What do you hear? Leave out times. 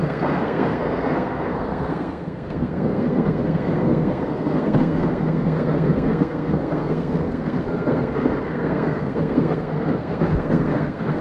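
A fat bike being ridden along a trail.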